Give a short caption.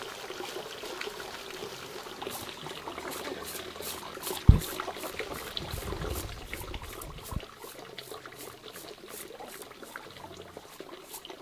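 Hulled rice shaken in a shallow winnowing tray.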